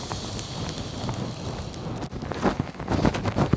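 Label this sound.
wind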